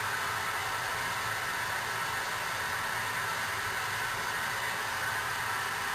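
JET benchtop wood lathe running at a steady speed with a small wooden ferro rod handle blank spinning on it, a loud even whir of machinery with a low hum beneath, unchanging throughout.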